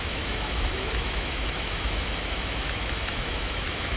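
Steady hiss of background noise, with a few faint clicks of the radio transmitter's menu keys being pressed as the setup screen is scrolled.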